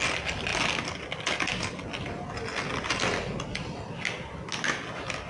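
Small plastic game counters being set out by several hands on a board, clicking and clattering lightly as they knock together and are pressed into place. The clicks are scattered and uneven, with a few sharper ones near the end.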